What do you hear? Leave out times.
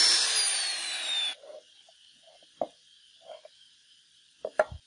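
Angle grinder running, its abrasive disc grinding steel as it cuts protruding screw ends flush on angle iron, with the motor whine dipping briefly a few times under load.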